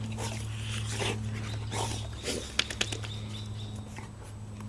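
Two Rhodesian Ridgebacks play-wrestling, their breathing and play noises coming in short bursts about twice a second, with a couple of sharp clicks near the middle. A steady low hum runs underneath.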